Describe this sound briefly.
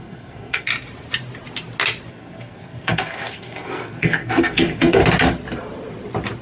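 Plastic plug-in universal power adapters being handled: pulled from a power board, their voltage selector dials turned to a new setting, and pushed back into the sockets. The result is a run of sharp clicks and knocks in several clusters.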